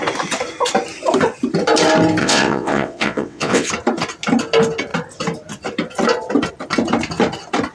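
Hens pecking feed out of a metal tray: a busy run of quick, irregular clicks and taps. One hen gives a drawn-out call about one and a half seconds in.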